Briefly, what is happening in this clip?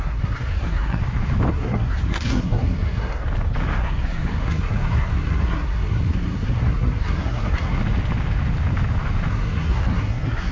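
Steady, heavy low rumble of wind buffeting an action camera's microphone while riding along a dirt trail.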